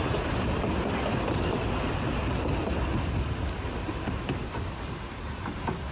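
Narrow-gauge passenger carriages rolling past, their wheels clacking over the rail joints. The clacking fades and thins out as the last carriage moves away.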